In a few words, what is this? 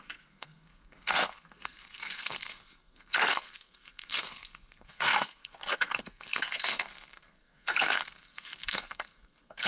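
digging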